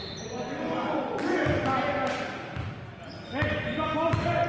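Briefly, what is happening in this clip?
Basketball game sounds in a gymnasium: the ball bouncing on the hardwood court with sharp knocks, and players' voices calling out indistinctly. All of it echoes in the large hall.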